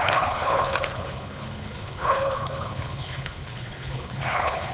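Beagles baying while running a rabbit's track: drawn-out bawls come about every two seconds, with the loudest about two seconds in.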